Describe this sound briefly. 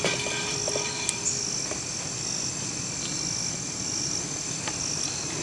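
Insects chirring steadily in the woods, a high pulsing drone. Short rustles and clicks of sticks being handled and set at a small wood-burning stove come a few times.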